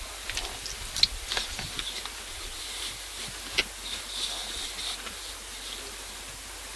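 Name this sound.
ambience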